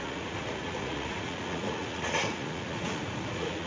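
Passenger train coach running on the rails, heard from inside the coach: a steady rumble of wheels and carriage, with a brief sharper clatter a little past halfway.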